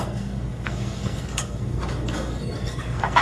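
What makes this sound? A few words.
grip handle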